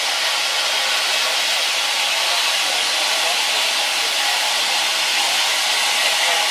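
Steam locomotive hissing steadily as steam escapes.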